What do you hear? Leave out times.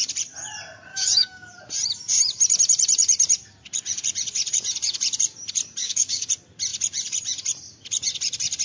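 Male olive-backed sunbird (sogon) singing hard in a cage.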